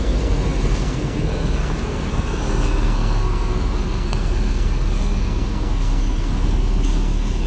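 Mercedes-Benz 1626 coach's diesel engine running as the bus pulls away slowly and turns, a steady low rumble, with a few short air hisses from its air brakes along the way.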